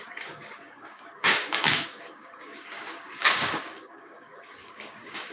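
Plastic courier mailer bag being torn open by hand: two loud rips about two seconds apart, each about half a second long, with crinkling and rustling of the plastic in between.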